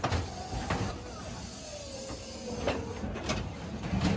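Ghost train car rattling along its track, with several sharp knocks and bangs as it pushes out through the doors into the open, over a wavering whine in the background.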